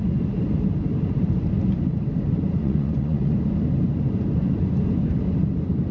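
Cabin noise of an Airbus A320-211 climbing out just after take-off, heard inside the cabin: a loud, steady, deep roar of its CFM56 engines and the rushing air.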